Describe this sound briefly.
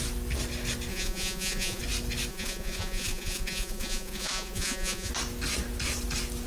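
Round wax brush scrubbing dark soft wax into a textured frame surface: quick, irregular bristle strokes rubbing and scratching, worked hard to push the wax down into the crevices.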